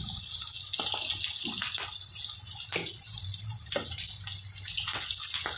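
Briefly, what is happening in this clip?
Masala-stuffed green chillies sizzling and crackling in hot oil on a tawa griddle, with occasional clicks of a fork turning them over.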